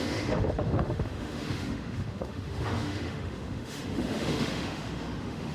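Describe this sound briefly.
Double-stack intermodal freight train passing close by: steel wheels rolling and clattering over the rails.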